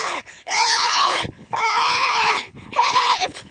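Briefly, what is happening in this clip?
A woman's high-pitched, wordless squeals: about five drawn-out cries in a row, each rising and falling in pitch, some of them wavering.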